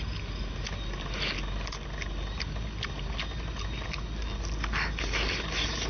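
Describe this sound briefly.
Close-up eating sounds: grilled chicken being torn apart by hand and chewed, with many short clicks and brief rustling smacks, over a steady low rumble.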